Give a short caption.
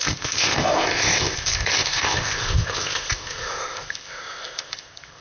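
Close rustling and scraping handling noise: a hand-held phone microphone rubbing on clothing and pack straps while branches and twigs brush past during a climb through brush. The crackling goes on irregularly.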